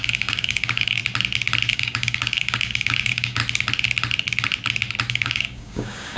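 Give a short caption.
Typing on a HIBI June 60% mechanical keyboard, which has a silicone tray-mounted case, an FR4 plate and lubed CK x Haimu Pastel Peach switches.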